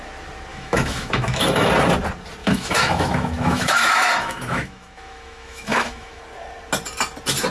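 Irregular clattering knocks and scrapes of a plastic utility sink and a metal hand tool being handled, busiest in the first half, with the loudest, longer scrape about four seconds in and a few lighter knocks near the end.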